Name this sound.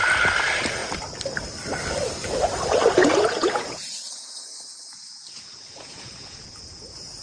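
river water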